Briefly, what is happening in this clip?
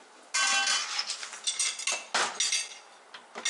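Clams simmering faintly in a stainless steel frying pan.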